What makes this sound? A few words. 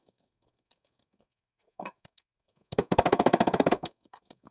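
metal tapping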